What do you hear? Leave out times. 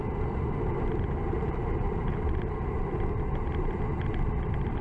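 Wind buffeting a bike-mounted camera's microphone, with tyre noise, as a bicycle rides along a road.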